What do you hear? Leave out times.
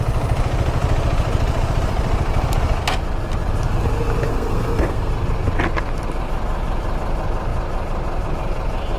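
Steady wind and road rumble of a KTM 390 Adventure motorcycle being ridden, as picked up by a rider-mounted microphone.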